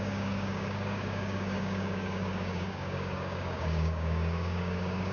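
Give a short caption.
John Deere 8210T crawler tractor's six-cylinder 8.1-litre diesel running steadily under heavy load while pulling a plough through deep, waterlogged mud.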